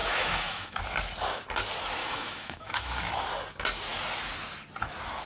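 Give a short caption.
Adhesive lint roller rolled over a foam puzzle-mat floor, its sticky tape crackling and clicking as it peels off the mat.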